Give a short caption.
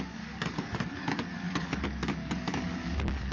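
Aerial fireworks going off.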